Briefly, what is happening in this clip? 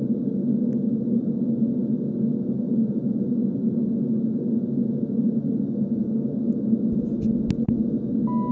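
Airplane cabin noise, a steady low rumble, heard through Sony WH-1000XM5 headphones with noise cancelling on: it drops sharply.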